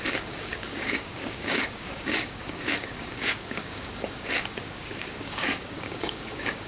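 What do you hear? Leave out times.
Close-miked chewing and crunching of crisp cookie and chocolate candy pieces.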